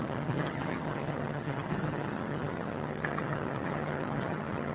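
Swollen, muddy river in flash flood rushing steadily, with wind buffeting the microphone in a couple of low thumps.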